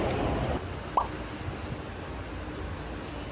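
A single short, loud pop that slides quickly upward in pitch, about a second in. Before it, busy mall background chatter cuts off suddenly to quieter ambience about half a second in.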